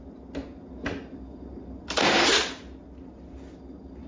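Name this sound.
nail gun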